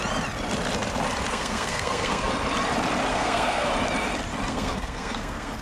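6S brushless RC truck running over loose dirt: an electric motor whine gliding up and down in pitch over the hiss of tyres scrabbling on the dirt. It is loudest about three to four seconds in.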